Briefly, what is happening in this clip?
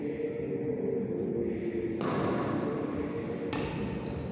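Badminton rally.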